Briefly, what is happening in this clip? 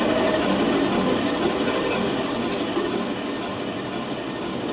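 Cello bowed live and run through computer effect layers, making a dense, noisy, continuous texture of processed cello sound.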